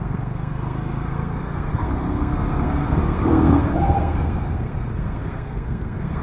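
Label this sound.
motorcycle engine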